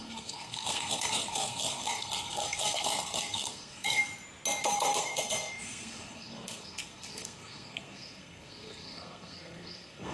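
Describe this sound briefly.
Wire whisk beating a thin wheat-flour-and-water batter in a glass bowl. The wires clink rapidly against the glass. A couple of strokes come first.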